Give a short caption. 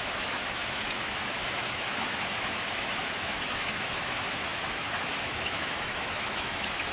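A soaking rain falling steadily on a tin roof, heard from under the roof as an even hiss of many drops.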